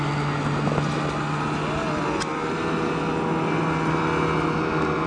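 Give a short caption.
Snowmobile engine running steadily while towing a skier.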